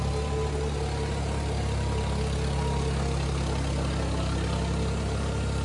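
Diesel engines of two tractors, a Kubota MU5501 and a New Holland 3600, running hard under heavy load as they pull against each other in a tug-of-war, a steady, even engine note with no let-up.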